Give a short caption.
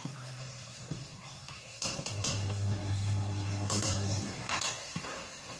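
A metal spoon and ladle stirring thick kadhi in a metal cooking pot, clinking and scraping against the pot's sides and rim with a string of sharp knocks.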